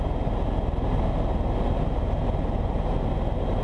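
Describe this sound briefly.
Helicopter in flight heard from inside the cabin: a steady drone of rotor and engine, with a faint high whine above it.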